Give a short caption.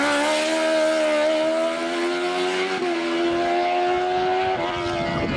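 Race car engine accelerating hard out of a hairpin, its note climbing steadily as it pulls away up the hill.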